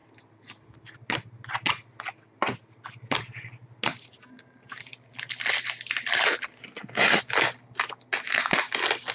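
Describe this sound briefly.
Trading-card pack's foil wrapper crinkling and cards being handled, in clusters of short crackling rustles with pauses between them.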